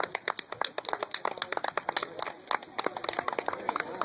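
A rapid, irregular series of sharp clicks and crackles, several a second.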